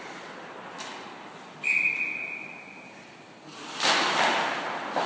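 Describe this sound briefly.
Referee's whistle.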